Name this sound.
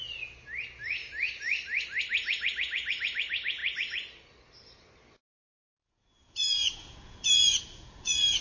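songbird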